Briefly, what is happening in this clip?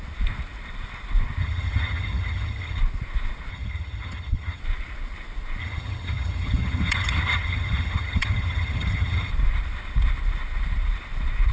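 Gusty rumble of wind buffeting the microphone.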